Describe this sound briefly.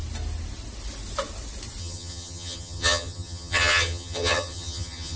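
Onions and spice paste sizzling in oil in a tawa while a steel spoon stirs and scrapes across the pan.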